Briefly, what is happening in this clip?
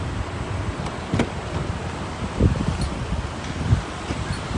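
Wind buffeting the microphone: uneven low rumbling gusts, with an occasional faint click.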